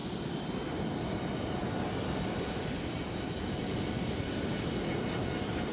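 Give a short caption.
Jet engines of a four-engine Boeing 747 freighter on final approach, running as a steady noise with sweeping tones as the aircraft draws near.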